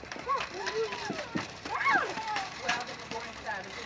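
A young child's high voice making wordless calls and squeals that rise and fall in pitch, with scattered light clicks.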